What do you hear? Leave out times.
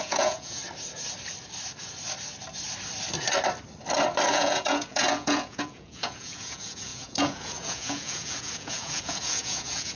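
Steel-wool scrubber pad scouring a sheet-metal engine shroud, in quick, irregular rasping strokes that scrub off the last of the stripped paint.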